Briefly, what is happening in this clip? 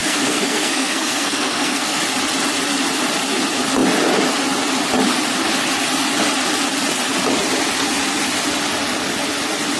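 Chicken and tomato masala sizzling in ghee in a metal karahi on a gas burner, with a metal spoon knocking and scraping against the pan as it is stirred.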